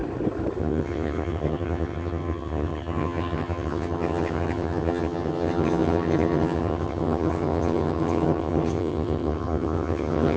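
Small motorcycle engine running steadily at low road speed, with wind rushing over the microphone as it rides.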